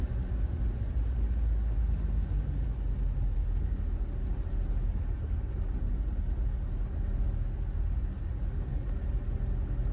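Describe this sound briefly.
A car driving.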